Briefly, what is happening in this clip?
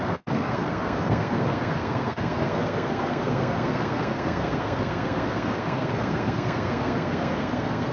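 Steady rushing background noise with no speech.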